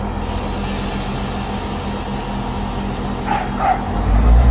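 Class 158 diesel multiple unit's underfloor diesel engines running at a platform stop, with an air hiss starting about half a second in. The engine note swells loudly near the end as the engines power up. Two short high calls come just before the swell.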